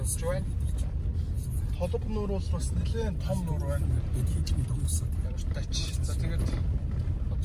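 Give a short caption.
Steady low road and engine rumble inside a moving car's cabin, with voices talking over it at times.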